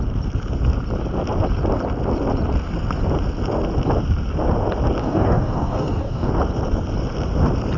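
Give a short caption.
Wind rumbling on the microphone and an electric unicycle's tyre rolling over a rough gravel track, with frequent irregular knocks and jolts from the bumps.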